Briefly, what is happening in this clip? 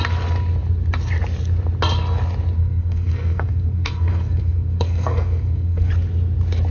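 Wooden spatula stirring apple slices simmering in a pot.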